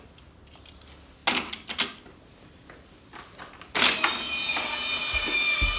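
A few plastic clicks and knocks as toy cars are set onto the playset's elevator. About four seconds in, a small electric motor switches on and runs with a steady high whine: the Hot Wheels Ultimate Garage's motorized elevator carrying the cars up the tower.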